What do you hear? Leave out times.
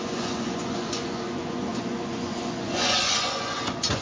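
Metal clinks and knocks as stainless exhaust tubing and tools are handled and tapped on the bench.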